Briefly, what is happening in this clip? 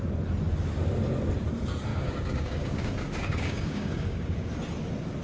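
Container wagons of a long freight train rolling past close by: a steady rumble of steel wheels on the rails.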